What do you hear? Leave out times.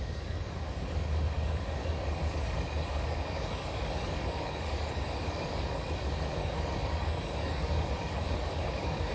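Freight cars of a long mixed train (autoracks, tank cars and covered hoppers) rolling steadily past: a continuous deep rumble with the clatter of steel wheels over the rail joints.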